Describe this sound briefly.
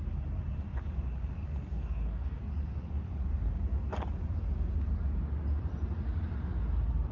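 Outdoor background noise, a steady low rumble.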